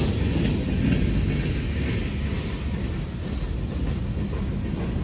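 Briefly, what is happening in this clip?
A Norfolk Southern freight train's cars roll past in a steady rumble of wheels on the rails.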